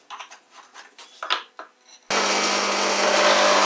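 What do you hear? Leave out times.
A few light knocks and clicks from handling tools.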